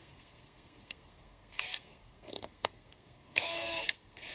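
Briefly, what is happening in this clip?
Cordless drill running in two short bursts against a plywood loom part.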